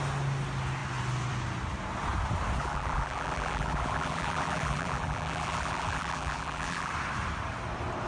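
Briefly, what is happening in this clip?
Steady rush of road traffic, swelling now and then as vehicles pass.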